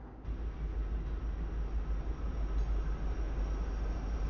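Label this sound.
diesel locomotive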